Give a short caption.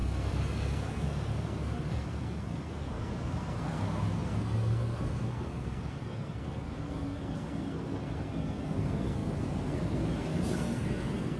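Road traffic.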